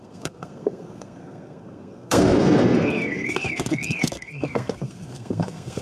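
A Gorilla Bomb banger firecracker goes off with a single loud bang about two and a half seconds in, echoing away over a second or so. Right after it a car alarm sets off, warbling up and down about twice a second for a couple of seconds.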